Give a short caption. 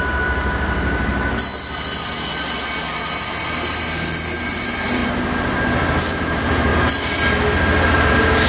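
Freight train passing behind a Class 66 diesel locomotive.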